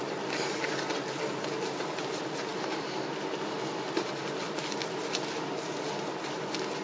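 Shaving brush swirling shaving-cream lather over a bearded face: faint, soft brushing.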